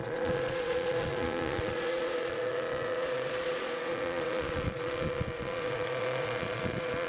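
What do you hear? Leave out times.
A pressure washer running steadily, its motor and pump holding one constant pitch while the wand sprays water.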